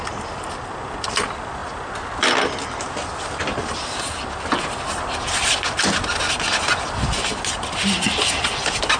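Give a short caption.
A screwdriver loosens a hose clamp on a rubber air intake tube, and the tube is worked loose by hand: scattered clicks and scraping.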